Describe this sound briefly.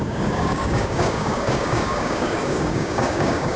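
Irish Rail DART electric multiple unit rolling through a level crossing.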